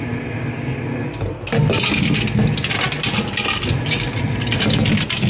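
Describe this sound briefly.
Irregular clatter and knocking of a stainless steel basin in a stainless steel sink as it is handled with ice water.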